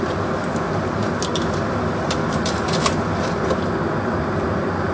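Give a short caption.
A few sharp clinks of glass and dishes set down on a counter, over a steady background hum.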